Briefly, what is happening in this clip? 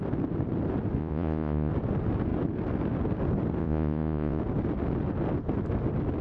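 Steady wind rushing over the microphone of a camera mounted on a moving pickup truck, with the truck's road noise underneath.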